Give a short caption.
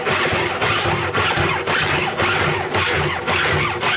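Handheld drain snake's coiled steel cable spinning and scraping in a blocked basin drain pipe, a dense rapid rattle.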